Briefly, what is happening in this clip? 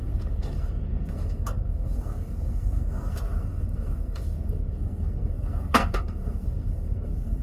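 Paper towel rubbing over an aluminium slatted camp table and a metal camping stove.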